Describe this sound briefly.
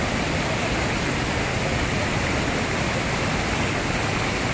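A large waterfall in heavy rainy-season flow: a steady, even rush of falling water.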